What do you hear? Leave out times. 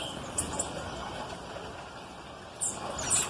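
Small birds chirping and calling in short, high notes scattered throughout.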